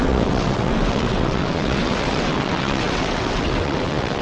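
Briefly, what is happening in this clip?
Whitewater rapids rushing and churning around a kayak, a steady, loud rush of water, with wind buffeting the microphone.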